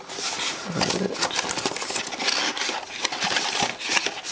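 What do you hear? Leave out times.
Cardboard box and clear plastic packaging being handled and opened: continuous crinkling, scraping and small clicks as the plastic insert is lifted out.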